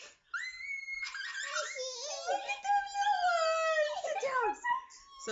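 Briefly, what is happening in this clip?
Young children's high-pitched squeals and drawn-out vocal sounds.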